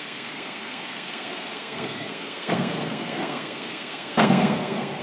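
Steady noise of an indoor diving pool hall, then a springboard bangs a little under three seconds in as the synchronised pair take off. Near the end comes the loudest sound: the splash of the two divers entering the water.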